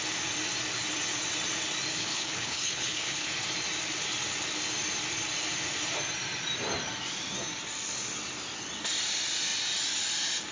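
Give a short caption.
Trumpf CNC laser cutter cutting 12 mm steel plate: a steady assist-gas hiss from the cutting head with a low hum underneath.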